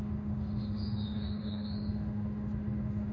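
Steady low background hum outdoors, with a faint bird twittering for about a second near the middle.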